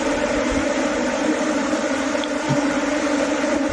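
A disturbed swarm of bees buzzing in a steady, droning hum, with the bees flying thickly right around the microphone as a clump of them is scooped up by hand.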